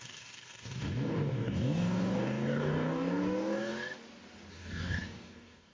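A car engine revving, its pitch climbing steadily for about three seconds before it drops away, then a shorter swell of noise near the end.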